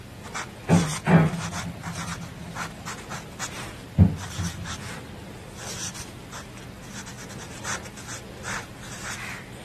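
Dry-erase marker writing on paper: faint, short scratchy strokes as letters are formed, with a few louder soft knocks about half a second in and again near the middle.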